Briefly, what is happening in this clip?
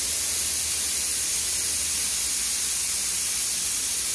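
Compressed air from the Peterbilt 389's air system hissing out steadily as the air is let out.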